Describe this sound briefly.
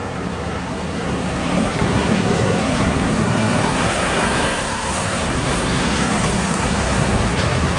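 Heavy diesel trucks driving past one after another in road traffic, their engines rising and falling in pitch as they pull through.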